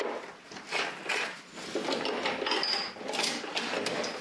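Irregular clatter and clicking of metal hand tools, a spanner and sockets being handled and set to work, with a couple of brief metallic pings.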